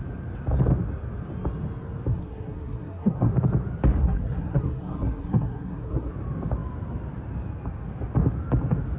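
Fireworks bursting overhead: irregular booms and sharp cracks over a low rumble, with a quick cluster of bangs about two and a half to three and a half seconds in and more near the end.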